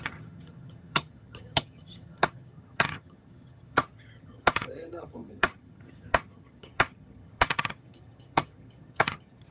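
Blacksmith's hand hammer striking a red-hot iron bar on an anvil: about a dozen sharp, ringing blows at a steady pace of roughly three every two seconds, with a quick run of blows about three quarters of the way through.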